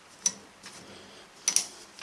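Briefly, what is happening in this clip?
Sparse, sharp metallic clicks and ticks, about eight of them.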